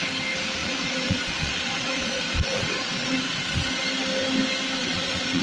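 Steady background hiss with a faint low hum, and a few soft low knocks as hands handle a homemade soldering iron while wrapping tape around it; the loudest knock comes a little under two and a half seconds in.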